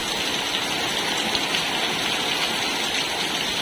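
Steady downpour of rain on a concrete yard and the pots and pans standing in it, an even hiss of drops. A single short low thump comes just after the start.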